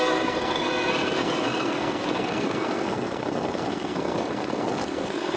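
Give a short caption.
Freight train of double-stack container cars rolling past with steady rail and wheel noise, while the locomotive's air horn sounds chords in long blasts.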